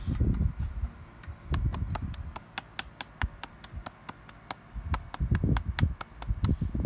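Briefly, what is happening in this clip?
A knife blade hacking over and over into a whole peeled green papaya to score it for shredding.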